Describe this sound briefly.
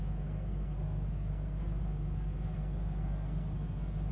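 The diesel engine of a Sunward rotary bored-pile drilling rig running steadily, a low, even drone.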